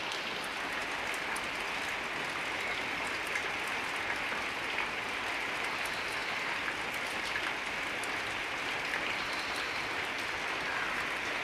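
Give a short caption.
Heavy rain falling steadily on ground, puddles and palm foliage, an even hiss with a few sharper drip splashes.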